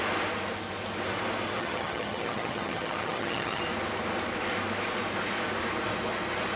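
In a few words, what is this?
conveyor belt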